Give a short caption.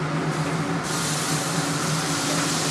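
Steady machine hum of a restaurant kitchen, with stretches of sizzling and hissing from the hot dosa griddle as rava dosa cooks.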